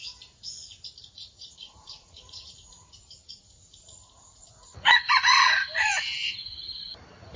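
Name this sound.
rooster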